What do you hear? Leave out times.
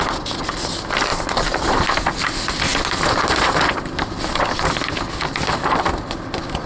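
Paper being handled, rustling and crinkling in long bursts with quieter gaps between.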